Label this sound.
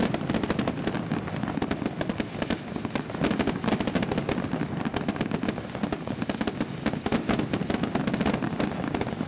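fireworks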